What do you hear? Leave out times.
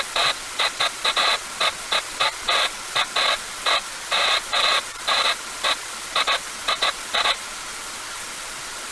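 Steady loud hiss like radio static, broken by irregular short crackling clicks that come in clusters.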